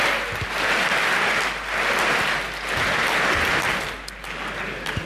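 Audience laughing and applauding, in several swells that fade near the end.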